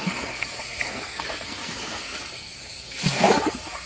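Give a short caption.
Small waves lapping and washing up onto a sandy shore of a calm sea, a soft steady hiss with several louder wash-ups.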